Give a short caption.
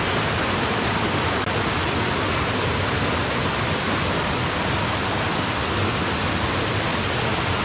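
Small waterfall and rocky stream rushing over boulders: a steady, even rush of water.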